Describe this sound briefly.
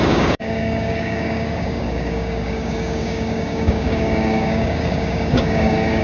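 Heavy vehicle engine running steadily, heard in three stretches that cut abruptly into one another, with a few brief knocks.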